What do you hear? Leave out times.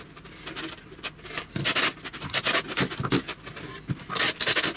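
Sharp clicks, knocks and scrapes of laminated plywood panels being handled and fitted together on a workbench.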